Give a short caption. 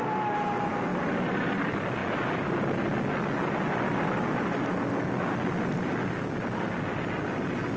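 Aircraft engines droning as a dense, steady noise.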